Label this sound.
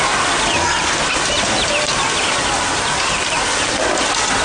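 chicken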